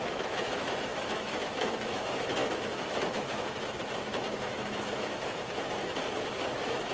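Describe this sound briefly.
Rain falling on a car, heard from inside the cabin: a steady, dense patter of many small drops on the roof and windshield.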